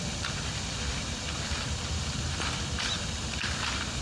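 Hand pruners snipping blackberry canes at their base: a few short sharp clicks, the loudest about three and a half seconds in, over a steady low rumble.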